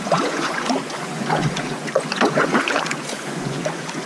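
Shallow river current gurgling and lapping around an inflatable kayak, with scattered small splashes and drips coming irregularly.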